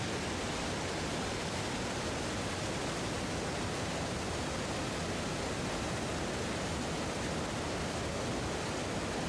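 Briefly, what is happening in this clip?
Steady rushing of a mountain creek's white water cascading over boulders, an even wash of noise that holds unchanged throughout.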